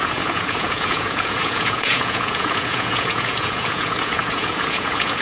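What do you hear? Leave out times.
Fish curry bubbling and sizzling in a wok over a wood fire, a steady low simmer full of small crackles.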